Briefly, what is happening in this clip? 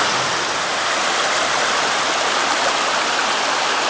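Shallow river water running over rocks in a steady rushing babble.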